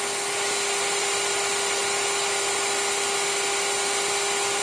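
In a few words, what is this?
router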